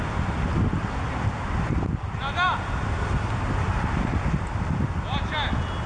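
Steady low wind rumble on the microphone, with two brief distant calls from a voice, about two seconds in and again near the end.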